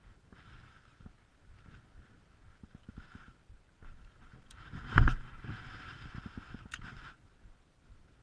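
Water splashing and sloshing in repeated short bursts, with one loud thump a little past halfway.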